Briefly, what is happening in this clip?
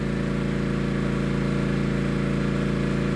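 Shrink tunnel running, its heater blower and conveyor motor giving a steady multi-tone machine hum.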